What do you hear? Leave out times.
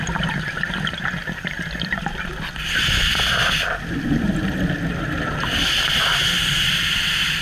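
Scuba diver breathing through a regulator underwater.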